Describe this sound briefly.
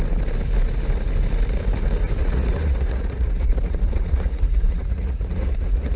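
Honda NC-series parallel-twin motorcycle riding steadily along a road at speed, its engine and road noise mixed with wind rushing over the microphone.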